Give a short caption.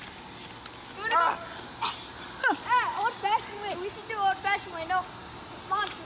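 A steady, high-pitched insect chorus runs throughout.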